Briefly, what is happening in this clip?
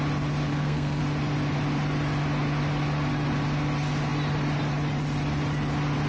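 A high-pressure water jet hissing continuously as it is sprayed onto a railway track bed, over a steady low machine hum, loud and unchanging throughout.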